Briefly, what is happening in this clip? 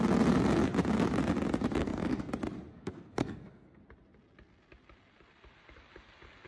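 Fireworks display: a dense, rapid run of bangs and crackling from aerial shells bursting overhead.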